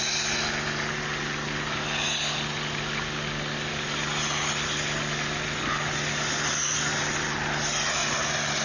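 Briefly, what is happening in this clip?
Pressure washer spraying cleaning chemical.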